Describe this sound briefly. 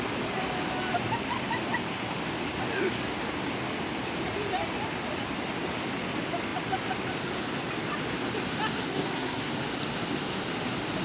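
Rain-swollen water pouring over a concrete check dam's spillway and churning at its foot: a loud, steady rush of falling water.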